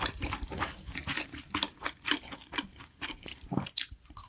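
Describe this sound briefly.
Close-miked eating.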